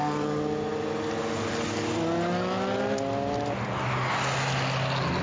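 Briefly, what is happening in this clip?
High-performance car engines accelerating hard, pitch climbing through several quick upshifts.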